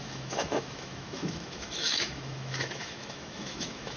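Scissors cutting the fishing-line cord of a roman blind: a couple of light clicks, then one sharp snip about two seconds in.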